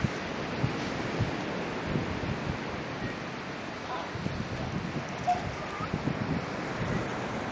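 Steady wash of wind and surf on an open beach, with soft irregular low bumps and a few faint, brief distant voices or chirps.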